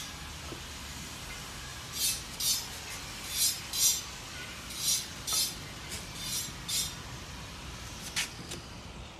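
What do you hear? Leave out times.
Short scraping or rubbing strokes, mostly in pairs, made by hand work against the clutch cover inside a truck's clutch bell housing.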